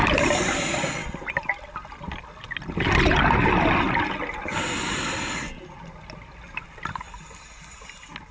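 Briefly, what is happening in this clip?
Scuba diver breathing through a regulator underwater.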